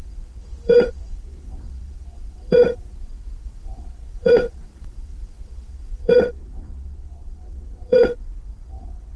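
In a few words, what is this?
heart monitor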